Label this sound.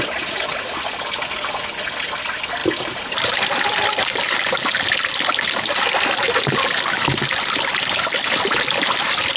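water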